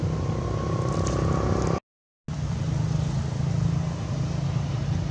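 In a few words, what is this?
background noise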